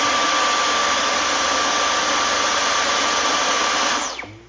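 Dyson cordless stick vacuum switched on, running steadily: a rush of air with a high whine on top. After about four seconds it is switched off, and the motor's whine falls away as it spins down.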